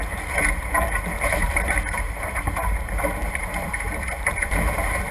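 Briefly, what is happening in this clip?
Wind buffeting the microphone of a bow-mounted camera on a NACRA F18 catamaran sailing fast, as a heavy, gusting rumble, over the rush and hiss of water and spray along the hulls.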